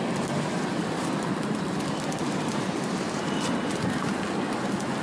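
Thin pancakes sizzling on a hot flat griddle: a steady frying hiss with scattered small crackles.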